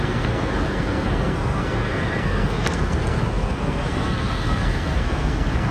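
Steady outdoor rumble and hiss, heaviest in the low end, of the kind wind and road traffic make, with a light click about two and a half seconds in.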